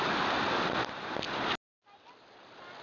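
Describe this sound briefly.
Mountain stream running over boulders: a steady rush of water that fades in.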